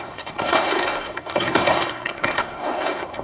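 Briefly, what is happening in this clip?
Dry foxnuts (makhana) being stirred in a nonstick frying pan with a slotted spatula: a light rustling, rattling scrape broken by sharp taps of the spatula against the pan.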